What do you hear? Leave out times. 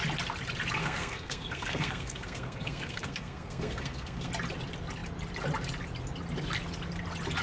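Fisher & Paykel Washsmart WA8560G1 top-loading washing machine agitating a load of dark clothes: water sloshing and splashing irregularly in the full tub over a steady low hum.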